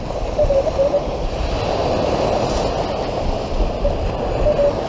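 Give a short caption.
Metal detector giving a string of short target beeps of one pitch, broken and uneven, as its coil is swept over beach sand, over a steady hiss.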